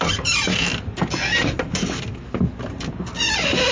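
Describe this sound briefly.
A door being opened and let shut.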